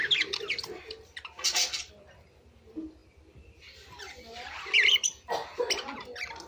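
Budgerigars chirping and chattering in short bursts of quick, high chirps and squawks, with a quieter spell in the middle.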